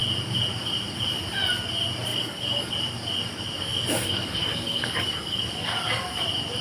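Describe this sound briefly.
A cricket chirping in a fast, even trill at one high pitch, steady throughout. Over it come a few faint knocks and scuffs from two cats play-fighting on a tiled floor.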